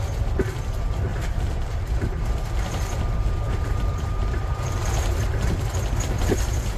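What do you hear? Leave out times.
Scania N250UD double-decker bus with its five-cylinder diesel driving along, a steady deep engine and road rumble.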